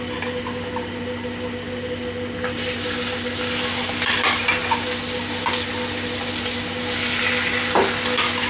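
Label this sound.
frying chicken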